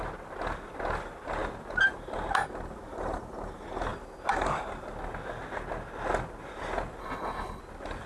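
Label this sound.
hay rake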